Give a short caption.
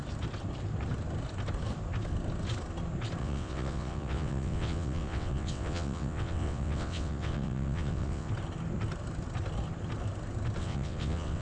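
Bicycle being ridden, with scattered ticks and mechanical rattles over a steady high-pitched buzz.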